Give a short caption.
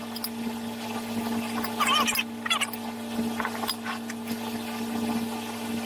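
Adjustable wrench cinching up the bolts that hold a WEN 4208 drill press column to its cast iron base: scattered metal clicks and clinks.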